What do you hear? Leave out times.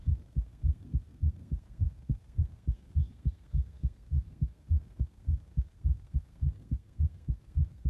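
Human heartbeat recorded against the chest: steady, regular lub-dub thumps, the heart of someone who has just drunk a Monster energy drink in a hot bath.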